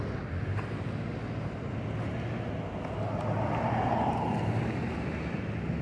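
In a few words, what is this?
traffic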